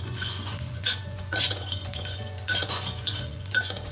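A metal spatula scraping and stirring peanuts across a dry iron tawa as they roast, in repeated short strokes with the nuts rattling over the pan, above a steady low hum.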